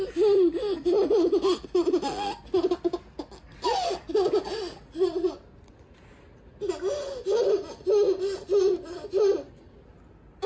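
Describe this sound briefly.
A young girl laughing in long, high-pitched fits of rapid bursts.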